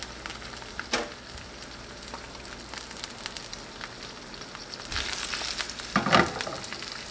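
Eggs frying in oil in a skillet: a steady soft sizzle with fine crackling, broken by a sharp knock about half a second in and a brief louder clatter around five and a half seconds in.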